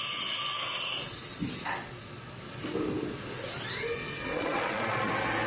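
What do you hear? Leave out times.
1996 Hurco BMC 4020 vertical machining center running under power, with a steady high machine whine.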